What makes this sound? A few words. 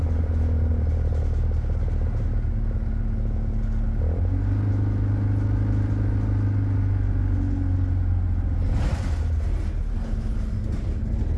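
bus engine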